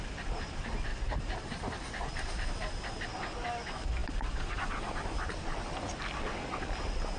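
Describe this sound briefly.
A gundog panting faintly.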